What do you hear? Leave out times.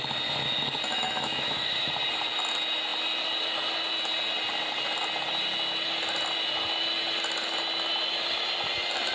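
Electric hand mixer running steadily on low speed, its beaters whipping butter and sugar in a glass bowl.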